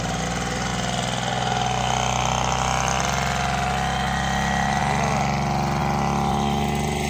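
Small portable petrol generator running steadily at a constant speed.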